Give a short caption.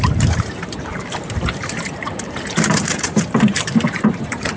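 Sea water trickling and splashing off a wire-mesh bubo fish trap as it is hauled up beside a wooden outrigger boat.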